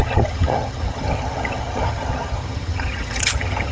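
Water sloshing and a low rumble, loudest in the first half second, with one sharp splash about three and a half seconds in, as a hooked tench is fought up near the surface.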